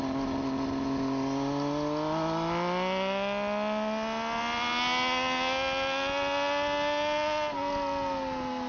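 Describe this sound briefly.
Triumph Daytona 675's three-cylinder engine through a de-catted header and unbaffled Arrow exhaust at track speed.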